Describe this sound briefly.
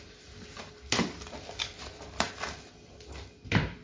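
Plastic wrap crinkling and rustling as hands roll and wrap a soft log of sausage mixture in it, with a few sharper crackles.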